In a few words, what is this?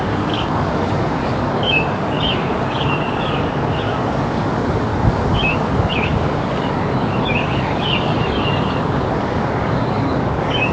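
bird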